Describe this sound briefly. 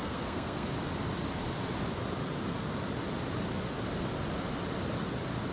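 Steady, even rush of fast-flowing river water, heaviest in the low end, with no breaks or single events.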